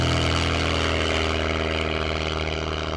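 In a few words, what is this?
propeller airplane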